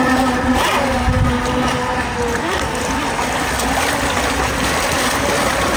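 Radio-controlled model boat running on the water, its electric brushless motors giving a steady, slightly wavering whine over wind buffeting on the microphone, with one brief low thump about a second in.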